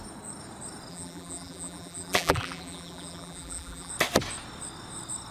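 Two arrows shot from a bow striking a target, each a single sharp knock, about two seconds apart. Steady pulsing insect chirping runs underneath.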